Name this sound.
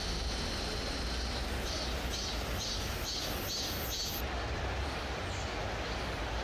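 insect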